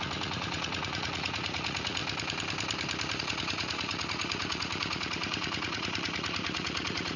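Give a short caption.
Single-cylinder diesel engine with a large flywheel running steadily under load, driving a boat's long-tail propeller shaft, with a rapid, even knocking beat.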